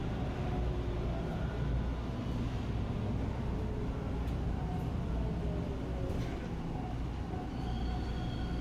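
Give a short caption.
Bombardier T1 subway train running and slowing as it pulls into a station: a steady low rumble with a motor whine that falls in pitch as it slows.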